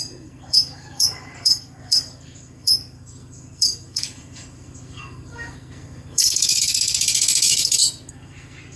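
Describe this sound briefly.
Caged lovebirds calling: a few sharp, high chirps.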